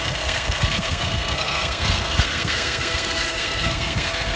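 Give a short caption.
Audi A4 B5's 1.6-litre four-cylinder ADP petrol engine idling steadily in the engine bay.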